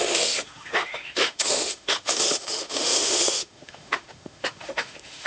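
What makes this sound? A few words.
slurping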